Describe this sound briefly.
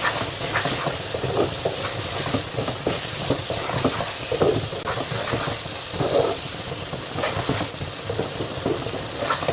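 A spatula stirring chicken and chopped spinach in a non-stick kadai, making irregular scrapes and soft clacks against the pan while the curry sizzles steadily.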